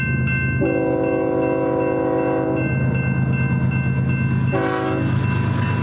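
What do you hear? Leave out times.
BNSF ES44C4 diesel locomotive sounding its horn for a grade crossing.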